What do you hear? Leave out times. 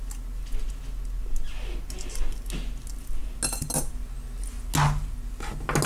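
Small metallic clicks and clinks of jewelry pliers working a wire loop closed, with wire, metal findings and glass and gemstone beads tapping together.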